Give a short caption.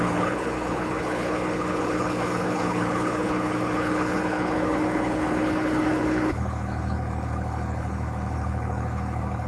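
John Deere 1025R's three-cylinder diesel engine running steadily while it drives a loader-mounted hydraulic auger boring a hole.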